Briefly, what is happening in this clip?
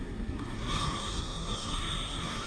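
Aerosol can of throttle body cleaner hissing as it is sprayed into a gunky throttle body. There are two sprays.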